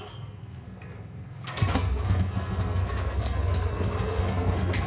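2012 Royal Enfield Bullet Electra's single-cylinder engine starting a little under two seconds in, then idling steadily with a regular light 'tik tik' ticking: the tick noise this engine makes at idle.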